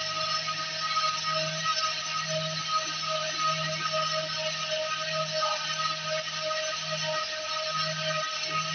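Electric stainless-steel spice grinder running at speed while grinding chana dal (split chickpeas) into besan flour: a steady whine over a hiss. Its 300–400 watt single-phase motor is driving the blades.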